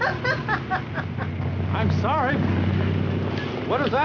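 A woman laughing hard in quick bursts, with another short run of laughter about two seconds in. Under it the city bus's engine gives a low rumble that grows louder about halfway through as the bus draws up.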